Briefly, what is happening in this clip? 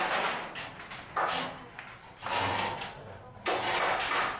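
Ceiling board being pushed and slid against a metal ceiling frame overhead.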